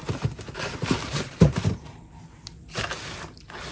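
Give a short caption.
Tissue paper rustling and crinkling in several bursts as a pair of sneakers is handled and set into a cardboard shoebox, with a few soft thumps.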